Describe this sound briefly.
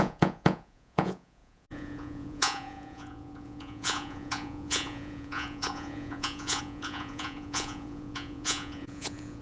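A few short taps, Morse code tapped out by hand.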